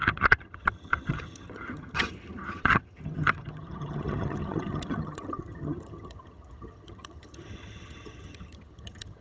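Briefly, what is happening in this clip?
Underwater ambience heard through a camera's waterproof housing.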